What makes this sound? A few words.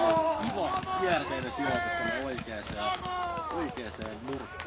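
cheering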